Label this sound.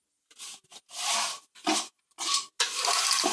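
window blinds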